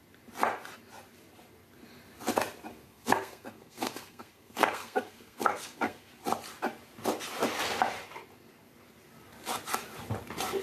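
Kitchen knife dicing eggplant on a wooden cutting board: a run of irregular taps and knocks of the blade striking the board, with a short lull about eight and a half seconds in.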